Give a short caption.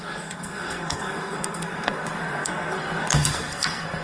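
A pick tool prying a rubber hose loose from its metal neck.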